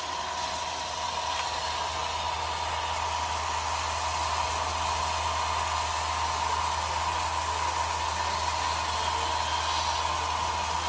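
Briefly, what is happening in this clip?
A radio-controlled model vehicle running steadily, giving an engine-like hum with a constant mid-pitched whine.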